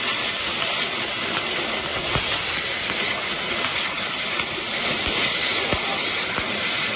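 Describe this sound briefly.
Fiber laser cutting head cutting 0.3 mm aluminium sheet: a steady high hiss of assist gas from the nozzle, with a few sharp pops.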